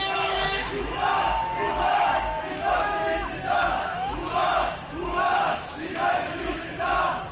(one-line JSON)
{"title": "amsterdam, lijnbaansgracht, german soccer fans", "date": "2010-07-07 10:18:00", "description": "a party of german soccer fans after the quarter final win over argentinia at the wm 2010\ninternational city scapes - social ambiences and topographic field recordings", "latitude": "52.36", "longitude": "4.88", "altitude": "-1", "timezone": "Europe/Amsterdam"}